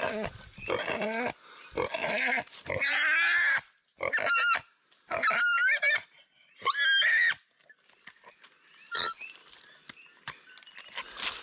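Wounded feral pig squealing and grunting while it is pinned by hand. A run of loud calls, the later ones high, wavering squeals, stops about seven and a half seconds in, leaving a click and rustling in the leaf litter.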